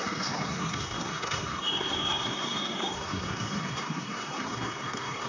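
Vehicle engines idling in a steady outdoor din, with a brief high steady tone for about a second, two seconds in.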